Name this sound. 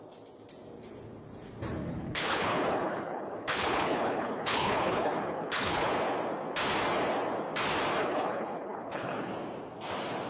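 handgun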